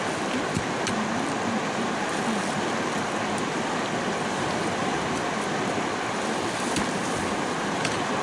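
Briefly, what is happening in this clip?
Steady rushing of a small stream flowing over rocks, with a few scattered sharp clicks of hoes striking the ground.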